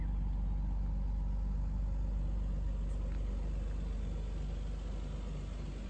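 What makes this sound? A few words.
car engine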